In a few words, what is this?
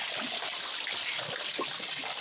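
water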